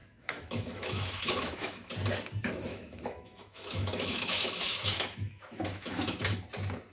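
Handling noise as a thin camera cable is pulled along the tailgate and through the rubber wiring boot at the hinge of an Audi A3 8P: rustling and scraping in irregular bursts, loudest twice, about a second in and again about four seconds in.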